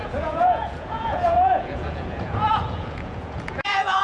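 Spectators' voices talking and calling out near the microphone, over a low steady rumble. The sound breaks off abruptly just before the end.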